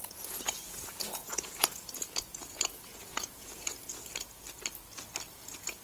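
Close-miked chewing of soft lokma dough balls: small wet mouth clicks and smacks, irregular, several a second.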